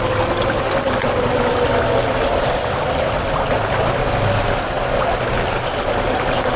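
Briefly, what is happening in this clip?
Steady rush of river water flowing.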